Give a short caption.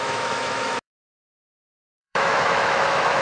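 Combine harvester running steadily under load, a continuous mechanical drone with a faint held whine.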